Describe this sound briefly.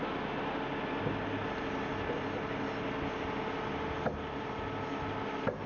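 Crane truck's engine running steadily.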